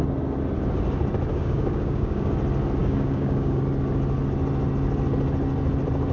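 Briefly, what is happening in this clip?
Small helicopter's engine and rotor running on the helipad after landing, heard from inside the cabin.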